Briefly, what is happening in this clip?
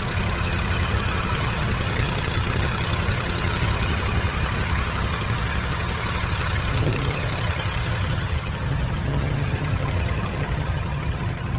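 1966 Massey Ferguson 135's 2.5-litre three-cylinder Perkins diesel engine running steadily under load as the tractor draws a spring-tine harrow across ploughed ground, with a deep, even engine note.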